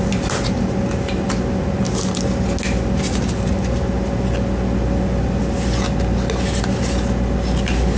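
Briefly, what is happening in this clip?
Trading cards being slid and flipped one behind another in the hands, making short, slick rustles, with three sharp clicks scattered through, over a faint steady hum.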